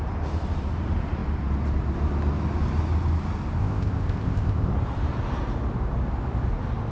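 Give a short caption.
Outdoor ambience: a steady low rumble with no distinct events.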